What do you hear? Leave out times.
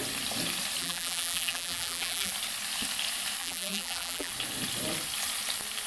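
Sliced onions sizzling steadily as they are tipped into hot ghee in a nonstick pan.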